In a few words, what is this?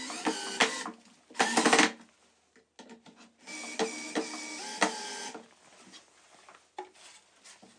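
cordless drill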